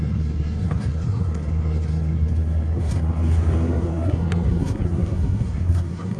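Diesel tractor engine idling steadily, a low even hum.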